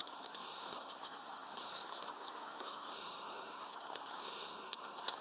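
Small birds feeding at a peanut feeder: irregular sharp taps and cracks of beaks on nuts and seed husks, coming in a quicker, louder run near the end.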